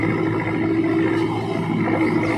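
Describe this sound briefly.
Backhoe loader's diesel engine running steadily under load while its backhoe arm works.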